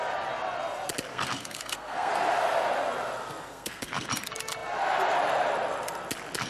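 Small-bore .22 biathlon rifles firing in quick succession: sharp single cracks from two shooters on the range, the shots interleaved irregularly. Crowd noise rises and falls in three swells as the targets are hit.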